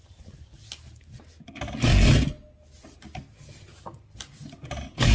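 Fabric being pulled and folded at a sewing machine, heard as two brief loud rustles, one about two seconds in and one near the end.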